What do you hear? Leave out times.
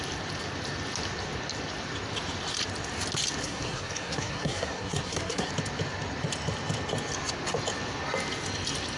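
Wet, sloppy compost being stirred in a plastic drum.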